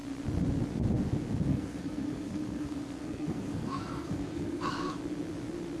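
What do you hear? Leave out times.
Ambient outro sound.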